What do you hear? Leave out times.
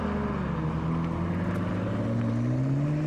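Performance car engines accelerating hard, the pitch climbing through the revs in several short, abruptly cut bursts.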